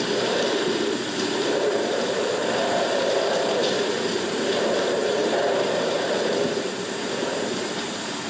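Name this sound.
wind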